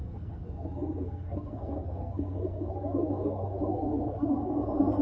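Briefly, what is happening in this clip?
Propeller airliner cabin noise.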